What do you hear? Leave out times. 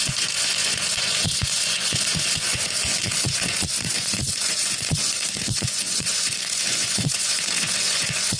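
Two stick-welding electrodes arcing at once on a steel plate, fed by one welding machine: a steady crackling hiss of the arcs, broken by frequent irregular low pops, over a steady low hum.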